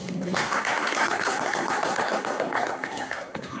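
Audience applauding: a burst of many hands clapping that starts about half a second in and thins out near the end.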